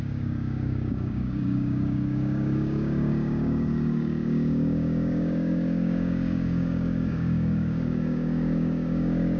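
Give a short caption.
Ducati Hypermotard 950 SP's V-twin engine pulling the bike along, its pitch climbing and dropping back several times as the rider accelerates and eases off.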